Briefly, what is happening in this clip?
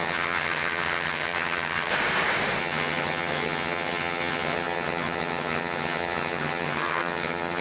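Steady machine noise from an extrusion blow molding machine with an even hiss.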